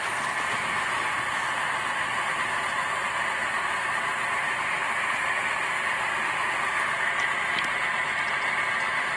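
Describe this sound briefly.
Takei 501A pressurised kerosene burner burning at full flame with a steady rushing hiss, with a few faint ticks along the way.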